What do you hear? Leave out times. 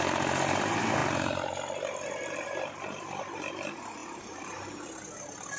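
Diesel engines of a Sonalika tractor and a Mahindra tractor working hard under load, hauling a trolley full of sugarcane out of a soft field.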